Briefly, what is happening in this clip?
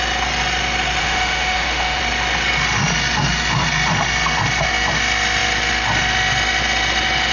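KitchenAid 14-cup food processor running, its motor whining steadily while cauliflower pushed down the feed tube is shredded. Irregular clattering knocks come as pieces hit the spinning disc.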